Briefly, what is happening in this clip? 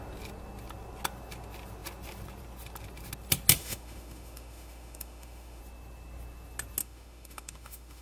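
Scattered small metallic clicks and taps.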